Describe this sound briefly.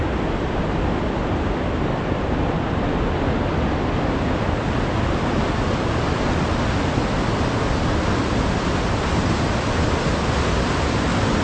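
Fast stream rushing over rocks in rapids and small falls, a steady rush of water.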